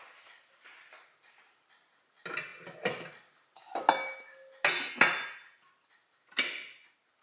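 Rice cooker's inner pot set down into the cooker body and the lid put on: a run of clunks and knocks, one followed by a short metallic ring, the last one near the end.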